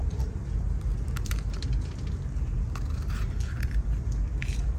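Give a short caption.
A kitchen knife cutting into a fresh green bell pepper held in the hand.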